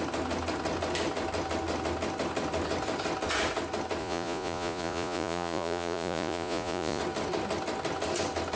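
CNY computerized embroidery machine stitching, its needle running in a fast, even rhythm. Two louder clacks come through, one a little after three seconds and one near the end.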